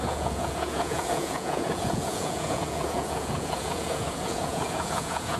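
Indian Railways WP-class 4-6-2 steam locomotive rolling slowly past with its train, steam hissing and wheels clacking steadily over the rail joints.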